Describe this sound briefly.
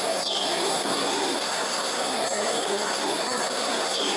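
Outdoor ambience of a steady high insect drone at two pitches, with scattered short high chirps that sweep downward.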